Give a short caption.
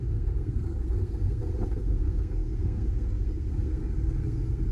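Steady low rumble of wind buffeting the bicycle camera's microphone while riding, mixed with road noise.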